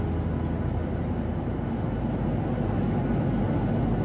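Steady cabin noise of a jet airliner in flight: an even low rumble and rush of engines and airflow, heard from a passenger seat.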